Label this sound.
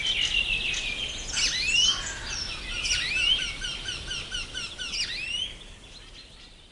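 bird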